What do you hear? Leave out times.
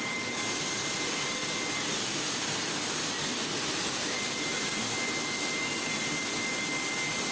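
Laser engraving machine at work marking a stone tile: a steady rushing noise of its air and fans, with a high thin whine that switches on and off several times as the head traces the design.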